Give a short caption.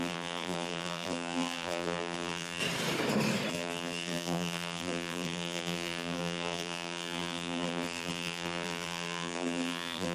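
Two R/C monster trucks racing side by side on a concrete floor: their electric motors and gearboxes whine high and steadily, with knocks here and there as the trucks hit and come off the wooden launch ramps.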